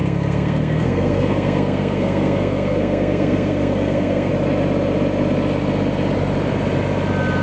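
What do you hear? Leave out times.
Kubota sub-compact tractor's diesel engine running.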